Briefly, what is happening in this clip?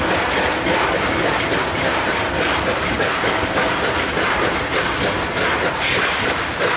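Narrow-gauge steam locomotive working past.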